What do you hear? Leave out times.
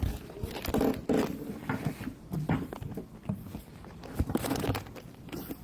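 Irregular knocks, light clatters and rustling as dishes and a pot are handled on a glass table.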